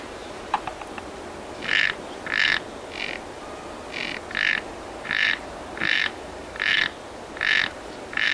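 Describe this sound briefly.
A frog calling.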